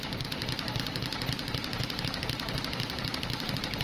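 Speed bag being punched nonstop: a fast, even drumming of the bag rebounding off its platform, many hits a second with no break.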